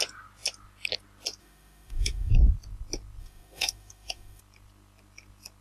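Computer keyboard typing: a dozen or so irregular single keystrokes as a word is typed, with a low muffled rumble about two seconds in.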